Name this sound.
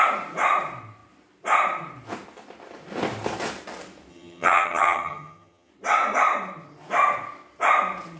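dog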